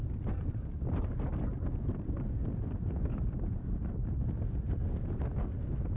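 Wind buffeting the microphone of a camera on a moving e-mountain bike, a heavy low rumble, with frequent short knocks and rattles from the bike jolting over rough ground.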